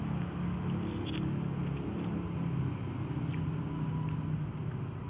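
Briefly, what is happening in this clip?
Cats eating from plastic tubs, with a few sharp clicking bites over a steady low rumble.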